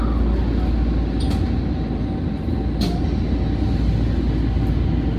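Nagoya subway Higashiyama Line N1000-series train heard from inside the car while running: a steady low rumble with a faint steady hum, and two sharp clicks about a second and a half and three seconds in.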